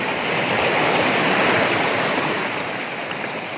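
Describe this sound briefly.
Small sea waves washing over a rocky shore.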